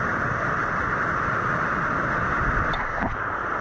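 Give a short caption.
Steady rushing roar of a waterfall, with wind buffeting the microphone and a few knocks from handling.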